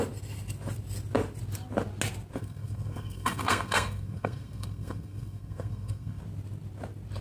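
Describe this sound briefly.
Close-miked biting and chewing of a crunchy brown piece of food held in the fingers.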